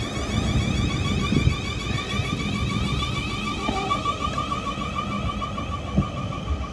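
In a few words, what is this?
electric train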